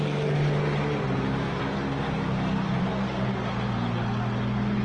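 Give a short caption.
Two pickup trucks launching from a drag strip start line and running flat out down the track.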